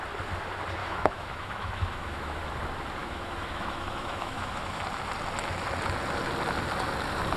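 Honda Ridgeline TrailSport pickup rolling slowly over a dirt and gravel trail, its tyres crunching and growing louder as it approaches, with a sharp click a little over a second in.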